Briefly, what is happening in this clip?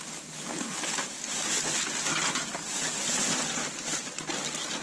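Plastic rubbish bags rustling and crinkling as gloved hands pull them about in a dumpster, in uneven rushes with scattered sharp clicks and crackles.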